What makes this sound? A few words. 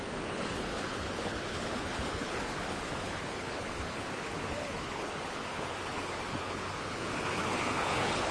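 ocean waves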